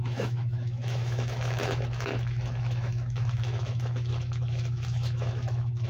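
Packaging rustling and crinkling as yarn is taken out of a shipping box, with two sharper crackles about two seconds in, over a steady low hum.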